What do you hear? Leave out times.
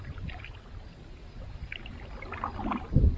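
Canoe paddling: a wooden paddle dipping and pulling through marsh water, with small splashes and drips.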